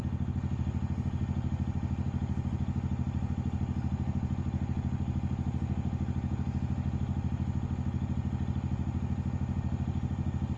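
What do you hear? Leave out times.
A boat engine running steadily at constant speed, a loud, even low drone that does not change.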